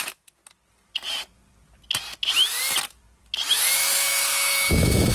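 Flex FX1271T 24V cordless brushless drill running free in several short trigger pulls, each spinning up with a rising whine, then a longer run of about three seconds. A loud, low rattle joins in briefly about four and a half seconds in.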